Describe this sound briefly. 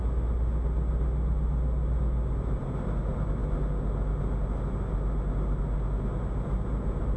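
Car driving at steady speed, heard from inside the cabin: a steady low rumble of engine and road noise.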